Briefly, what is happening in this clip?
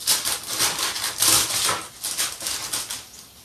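Paper and packaging rustling and crinkling in several irregular short bursts as cosmetic products are handled, with quiet gaps between.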